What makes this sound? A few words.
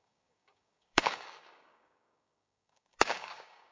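shotgun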